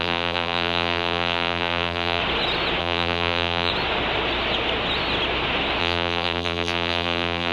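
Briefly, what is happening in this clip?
Steady outdoor background hiss picked up by a nest-cam microphone.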